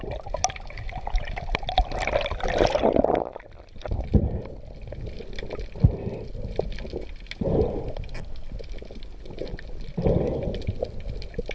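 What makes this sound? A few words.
bubbles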